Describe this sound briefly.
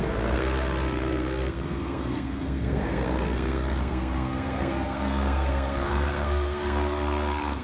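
Several UTV race engines running at once, their pitch rising again and again as they accelerate and overlapping one another.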